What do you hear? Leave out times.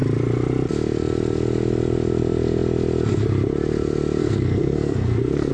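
Dirt bike engine running under way on a rutted dirt track, its note dipping briefly again and again as the throttle is rolled off and on, with rattles from the bike over the ruts.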